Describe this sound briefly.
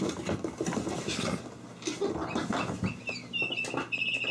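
Kittens scampering and tumbling on a wooden floor: scattered paw patters, skids and light thumps.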